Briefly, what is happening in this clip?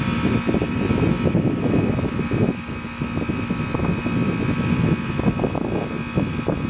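Bryant heat pump outdoor unit running in defrost, its Bristol reciprocating compressor giving a loud steady hum with higher steady whining tones. Gusts of wind buffet the microphone throughout.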